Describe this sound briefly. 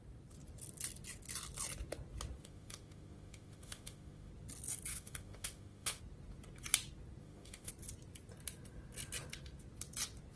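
Washi tape being torn by hand into short pieces: a run of short, quiet, scratchy rips at uneven intervals.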